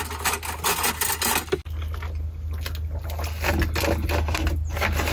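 Knife and fork clicking and scraping on a ceramic plate while a burger is cut, with small knocks of things being handled and a steady low hum underneath.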